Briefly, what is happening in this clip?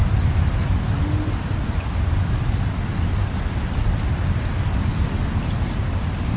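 Crickets chirping in a steady fast rhythm, with other insects trilling higher.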